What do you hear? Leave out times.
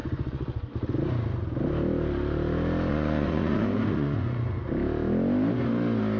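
Off-road motorcycle engine running under way, its revs rising and falling again and again with the throttle.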